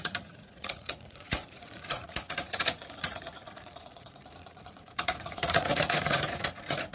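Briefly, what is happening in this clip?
Hasbro Beyblade Burst spinning tops, Tornado Wyvern among them, in a plastic stadium.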